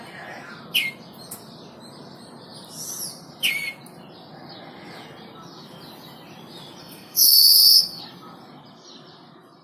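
European greenfinch calling: a few short, sharp high chirps, soft twittering between them, and one loud, longer high call about seven seconds in.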